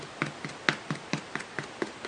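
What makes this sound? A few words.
sponge dabbing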